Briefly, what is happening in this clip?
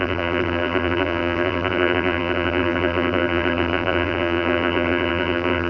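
Icom IC-756PRO HF transceiver's speaker receiving the 40-metre band in lower sideband: a steady hiss of band noise and static, cut off above about 3 kHz, with a low hum beneath.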